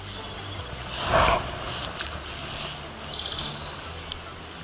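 Small birds chirping faintly, with a short rising call and a quick high trill about three seconds in, over a faint low hum; a brief rustle about a second in is the loudest sound.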